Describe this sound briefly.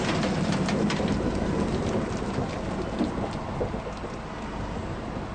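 Potatoes tumbling out of a Grimme potato harvester's raised bunker onto the load below: a rain-like rattle full of scattered knocks, over the steady low running of the tractor and harvester.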